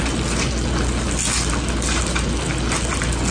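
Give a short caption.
A person chewing a mouthful of bulgogi ssam wrapped in fresh lettuce leaves, with scattered crisp crunches and wet biting sounds, over a steady low hum.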